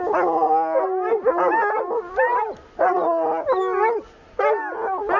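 Hounds baying at a tree, several voices overlapping in long, bending howls with two short pauses: the tree bawl of hounds that have a bobcat treed.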